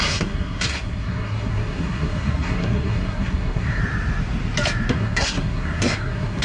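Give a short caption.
Busy buffet restaurant ambience: a steady low rumble with frequent sharp clinks of dishes and utensils.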